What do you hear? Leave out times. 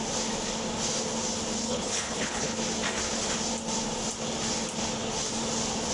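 Machinery running steadily, a constant hum over a rushing noise with faint light clicks.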